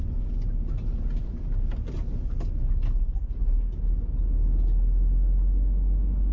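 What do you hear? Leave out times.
Semi-truck driving, its engine and road noise making a steady low rumble.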